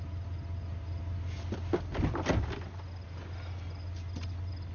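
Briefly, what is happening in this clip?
A stopped GMC SUV's engine idles with a low, steady hum.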